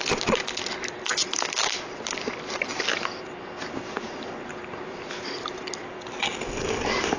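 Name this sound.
candy wrapper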